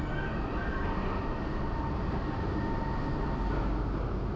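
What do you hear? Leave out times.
Mack Rides wild mouse car being carried up the vertical elevator lift: a steady, loud mechanical rumble with a faint high whine from the lift machinery.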